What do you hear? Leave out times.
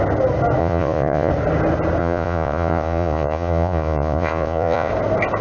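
Outdoor background noise with indistinct voices and chatter, interrupted by a few abrupt cuts.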